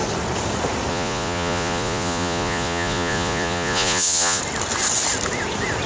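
Steel hive tool scraping and prying along the propolis-glued wooden frames of a beehive: two short, rasping scrapes about halfway through.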